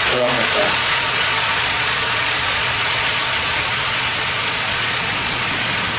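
Chicken frying in hot oil in a pot, a steady sizzling hiss, mixed with the range hood's extractor fan running with a low hum.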